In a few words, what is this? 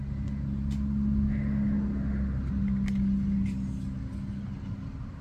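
hum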